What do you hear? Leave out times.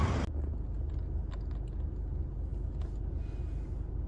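Background ambience from spliced clips.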